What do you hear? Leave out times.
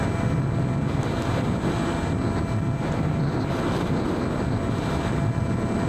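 Steady wind rush over the onboard camera's microphone of an EasyStar 2 foam RC plane in flight.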